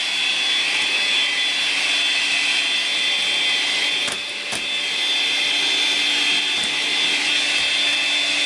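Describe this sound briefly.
Makita CL107FD 10.8 V cordless stick vacuum running steadily on its powerful setting with a dust bag fitted: a high whine over rushing air as the floor nozzle sucks up cut hair.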